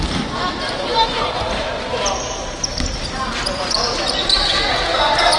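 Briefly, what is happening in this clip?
A basketball bouncing on a hardwood gym floor, a few scattered thumps, over background voices in a large gym.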